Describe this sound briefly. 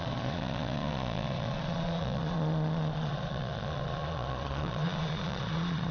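Archive Motor AM60's buzzy little 125cc engine, heard from the rider's seat.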